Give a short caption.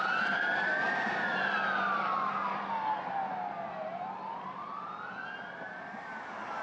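Police car sirens wailing.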